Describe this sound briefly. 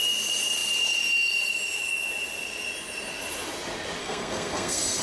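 Long CN freight train rolling past, its railcar wheels squealing over a steady rumble and clatter.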